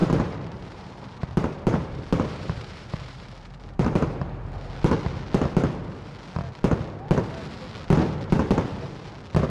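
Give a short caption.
Aerial fireworks display.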